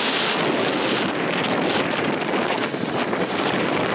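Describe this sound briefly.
Wind buffeting the microphone over the steady engine noise of a Boeing 737-800 on final approach, just before touchdown.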